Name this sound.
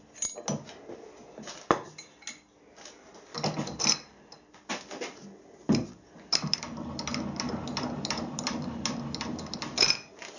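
metal parts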